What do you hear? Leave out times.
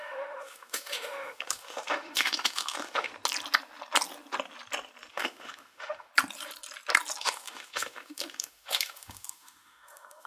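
Close-miked eating of spicy cheese buldak stir-fried noodles.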